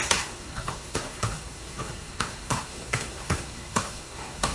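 Typing on a Microsoft Surface Book 2 laptop keyboard: faint, irregular key clicks, about two or three a second, while signing in.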